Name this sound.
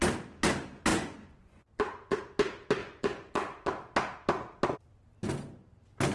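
wood knocking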